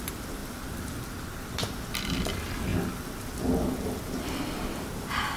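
Steady rain, with a low rumble of thunder about two and a half to three and a half seconds in and a few sharp clicks around one and a half seconds in.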